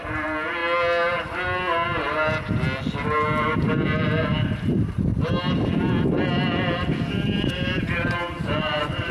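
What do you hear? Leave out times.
Crowd singing a slow Lenten hymn together in long held notes.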